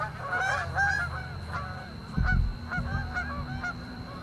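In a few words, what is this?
goose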